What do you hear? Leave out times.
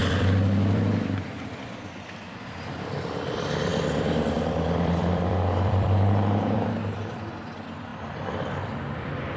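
Scania R500 V8 truck engine with an open exhaust pipe, pulling away and accelerating. There are three long pulls, each rising in pitch, with a drop between them as it shifts gear.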